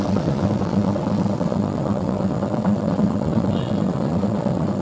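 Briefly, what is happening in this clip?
Polytron PWM-7056 twin-tub washing machine's wash motor running steadily, turning the pulsator in the empty wash tub with a continuous hum. The newly fitted motor and V-belt are driving it: the wash side now turns as it should.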